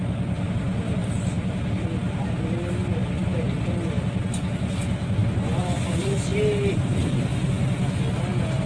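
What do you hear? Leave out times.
A fishing boat's engine running steadily with a low, even drone.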